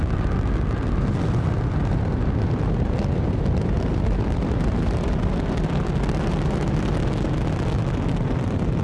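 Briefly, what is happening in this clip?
Saturn V rocket's five F-1 first-stage engines at liftoff: a loud, unbroken roar heaviest in the deep low end.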